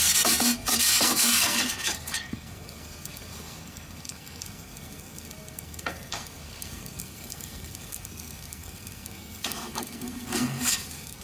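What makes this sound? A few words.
pizza peel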